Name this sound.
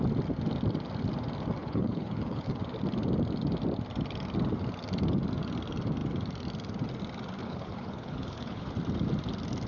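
boat engine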